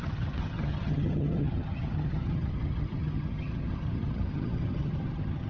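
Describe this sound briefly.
Four-wheel-drive ute's engine running at low revs as it crawls over deep ruts on a dirt track, with a few louder surges along the way.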